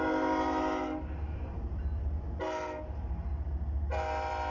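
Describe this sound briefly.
Diesel freight locomotive air horns sounding a string of about seven long and short blasts over the steady low rumble of a passing freight train.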